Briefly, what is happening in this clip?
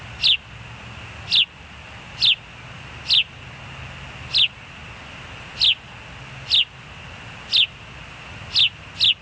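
Osprey calling on the nest.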